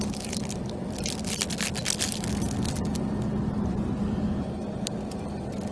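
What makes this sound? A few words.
plastic wrapper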